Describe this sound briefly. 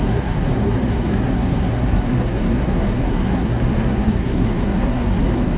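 Steady cabin roar inside a McDonnell Douglas DC-9-51 in flight, heard from a front-row window seat. It is a deep rush of airflow and the rear-mounted jet engines, with a faint high whine over it.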